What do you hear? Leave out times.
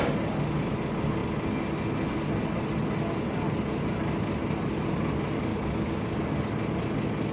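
Scania bus's engine cooling fan and idling engine running steadily, heard from inside the saloon with the bus standing still.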